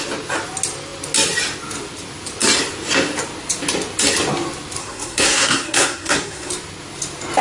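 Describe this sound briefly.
Metal spatula stirring diced bottle gourd in a metal kadai, with irregular clinks and scrapes against the pan.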